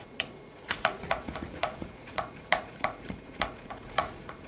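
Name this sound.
screwdriver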